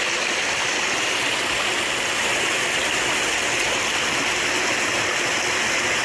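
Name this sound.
river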